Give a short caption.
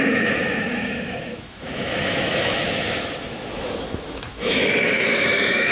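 A woman's slow, deep breathing during a held yoga stretch.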